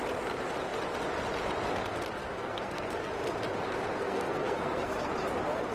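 LGB G-scale model trains running past on garden-railway track, with irregular clicks from the wheels over the rail joints, against a background of indistinct voices.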